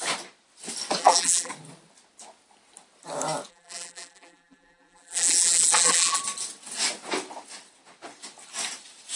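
Small terrier playing with a rope toy on a tile floor: a series of short, scattered scuffling sounds and dog noises. The loudest burst comes about five seconds in.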